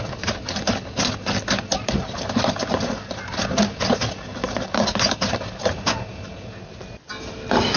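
A utensil stirring batter in a stainless steel bowl, clicking and scraping against the metal in quick, irregular taps. The sound cuts out briefly about six and a half seconds in.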